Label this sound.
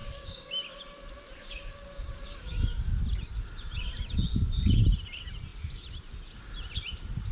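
wind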